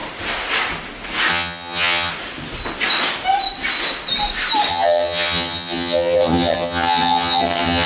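A dog whining: a series of short whines that bend up and down in pitch, coming repeatedly from about two and a half seconds in.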